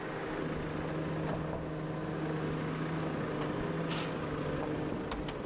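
A telehandler's diesel engine running steadily at idle, with a few light clicks.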